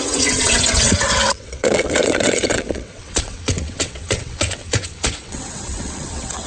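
Liquid pouring into a cooking pot, then a short rustle and a run of seven sharp knocks about three a second. A quieter steady noise follows.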